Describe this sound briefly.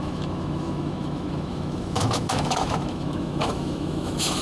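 Locker-style vending machine dispensing: a few sharp latch clicks.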